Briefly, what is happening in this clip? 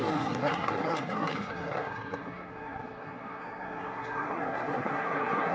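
Jet noise from a McDonnell Douglas F/A-18 Hornet's twin turbofan engines during a display flypast.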